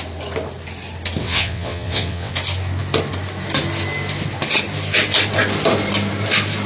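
Scattered light clinks and taps of a metal strainer against a metal wok as boiled egg noodles are tipped and shaken into it, over a steady low hum.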